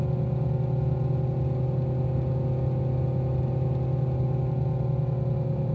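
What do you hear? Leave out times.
Rear-mounted Scania DC13 diesel engine of a Scania K360 coach, heard from inside the coach as it drives. The engine runs steadily under load.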